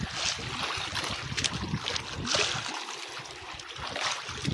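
Sea water sloshing and splashing against a small outrigger boat, with wind gusting over the microphone as an uneven low rumble.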